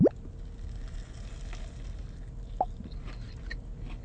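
A bite into a crispy fried chicken sandwich on a grilled bun, with faint crunching and chewing. Two short rising blips like a water-drop plop stand out over it, the louder one a moment in and a smaller one near the three-second mark.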